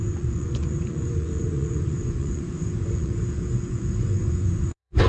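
A steady, high chorus of insects trilling, over a low rumble and a faint steady hum. The sound drops out for a moment near the end.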